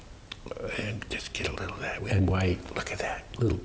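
A man's voice murmuring and half-whispering quietly under his breath, with a short, louder voiced stretch about two and a half seconds in and another near the end.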